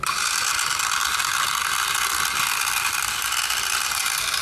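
Battery-powered motor and gears of a Fisher-Price TrackMaster Emily toy train whirring steadily as it runs with its wheels spinning freely in the air. It switches on with a click just after the start, showing the batteries still work.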